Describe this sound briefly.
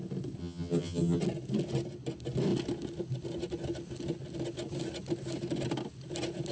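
A sea kayak hull scraping and knocking over a pebble shore as the boat is launched.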